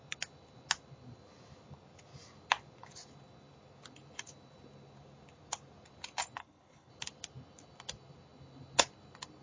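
Irregular sharp clicks and snaps as a thin metal pry tool is worked along the seam between an iPod Color's plastic front and metal back case to pry it open. The loudest snap comes about eight and a half seconds in.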